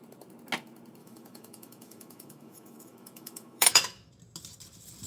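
Metal flour sifter sifting flour into a mixing bowl: a fast, even train of fine ticks for a few seconds, with a single click near the start. About three and a half seconds in there is a loud metallic clatter.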